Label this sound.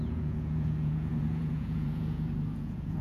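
vehicle engine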